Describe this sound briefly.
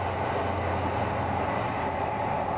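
An InterCity 125 HST train passing at speed, its coaches rolling by with a low drone and scattered clicks from the wheels.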